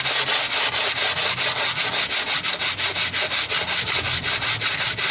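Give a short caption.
Sandpaper rubbed by hand back and forth across a Morris Minor cylinder head's gasket face.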